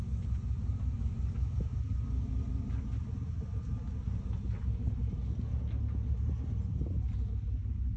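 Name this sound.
car engine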